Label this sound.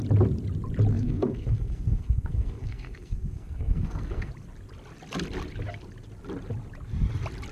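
canoe paddling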